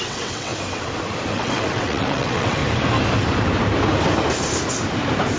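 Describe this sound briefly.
Double-stack container well cars of a freight train rolling past at speed: a steady, loud rumble and clatter of steel wheels on rail.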